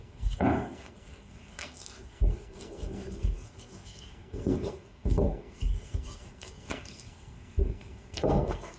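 Wooden rolling pin rolling out malawah dough on a floured table: faint, irregular knocks and rubbing strokes, a dozen or so, with slightly louder knocks about half a second in and near the end.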